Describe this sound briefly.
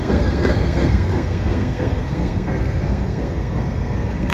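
Norfolk Southern mixed freight train's cars rolling past: a steady rumble of wheels on rail.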